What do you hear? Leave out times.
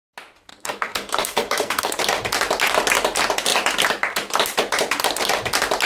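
Hands clapping.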